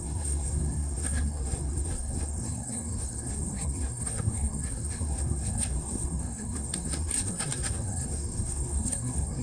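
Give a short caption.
A steady high-pitched chorus of insects, with scattered light clicks and knocks of metal bicycle parts being handled.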